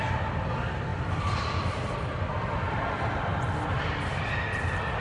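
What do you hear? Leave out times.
Loud indoor sports hall ambience.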